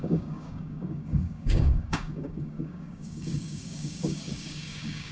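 A sharp knock and a click. About three seconds in, a steady high hiss of gas begins, as from an oxy-acetylene brazing torch whose valve has been opened.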